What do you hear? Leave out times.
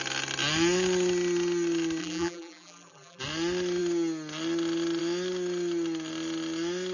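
Yamaha 125ZR single-cylinder two-stroke engine through a barrel (expansion-chamber) exhaust.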